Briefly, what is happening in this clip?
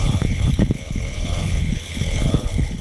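Dirt bike engine revving up and down over and over as the bike is ridden along a rough single-track trail.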